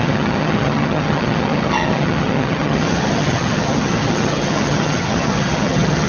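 Steady room hum, with a sharp click about two seconds in and a high hiss that starts about a second later and stops suddenly near the end.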